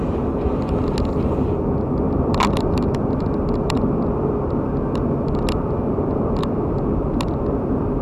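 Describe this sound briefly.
Steady road and engine noise of a car cruising on a concrete motorway, heard from inside the cabin.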